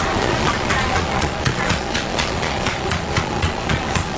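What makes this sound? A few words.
knocking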